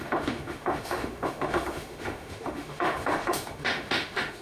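Hand-pump milk frother: its plunger is pumped rapidly up and down in a glass pitcher, about four strokes a second, whipping warm almond milk into foam. The strokes get louder about three seconds in.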